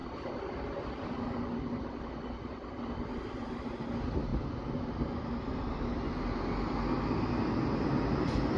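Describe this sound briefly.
A DB class 650 Regio-Shuttle diesel railcar pulling away and accelerating past at close range.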